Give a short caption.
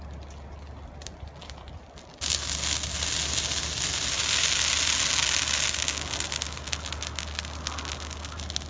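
Forest fire burning through dry shrubs and undergrowth, crackling and popping with many small snaps.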